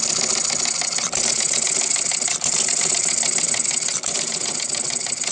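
Topsy Turvy inverted hit-and-miss model gas engine running: a fast, light mechanical clatter as it coasts, broken by a sharp firing bang about every second and a half.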